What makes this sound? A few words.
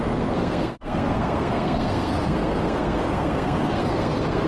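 river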